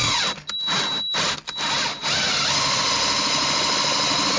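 Cordless drill boring a hole up through a soffit board with an auger bit. The drill stops and starts three times in the first two seconds, then runs steadily.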